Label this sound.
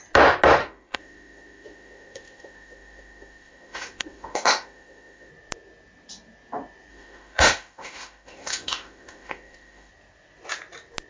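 kitchen utensils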